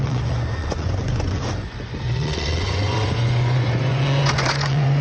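Car engine revving hard and held under load while the stuck car is pushed out. The engine note dips briefly about one and a half seconds in, then holds steady again. There is a short rush of scraping noise near the end.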